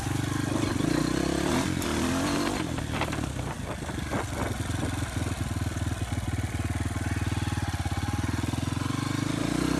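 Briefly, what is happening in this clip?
Small dirt bike engine running under way.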